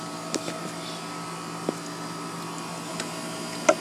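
A steady low hum, like a running machine or electrical hum, with a few light clicks; the sharpest click comes near the end.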